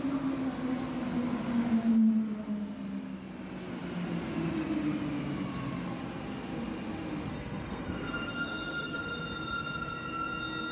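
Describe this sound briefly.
Rubber-tyred Santiago Metro Line 5 train pulling into a station and braking to a stop.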